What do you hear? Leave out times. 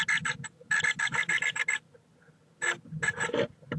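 Great tit inside a wooden nest box, scratching and shuffling in the moss nest, heard as bursts of rapid rasping with short pauses between them.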